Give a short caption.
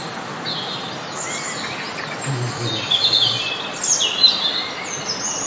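Small songbirds chirping and trilling.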